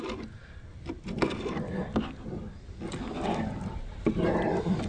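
Fillet knife working a redfish fillet off its skin on a plastic fillet table: several scraping, slicing strokes about a second apart, with a few sharp taps of the blade against the board.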